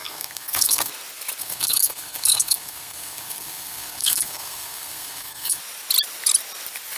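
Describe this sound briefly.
Irregular short scratchy rustles and squeaks close to the microphone.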